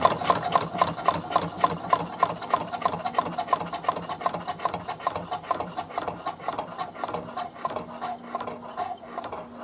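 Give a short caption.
Half rhombic drive Stirling engine with a 3D-printed drive, turned over by hand.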